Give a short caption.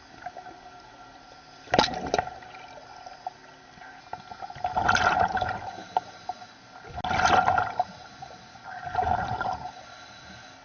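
A diver breathing underwater through a regulator: a hissing inhale.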